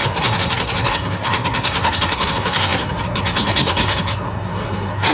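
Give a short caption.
Sandpaper rubbing quickly back and forth on a painted metal ground point, sanding off paint to clean the electrical ground for the blower motor.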